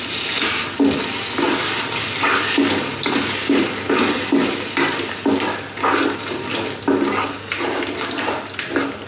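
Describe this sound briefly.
Metal spoon scraping round a metal kadhai, stirring freshly added yogurt into fried spice masala in short, irregular strokes, with a faint sizzle from the hot pan underneath.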